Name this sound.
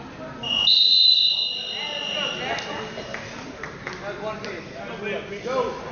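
whistle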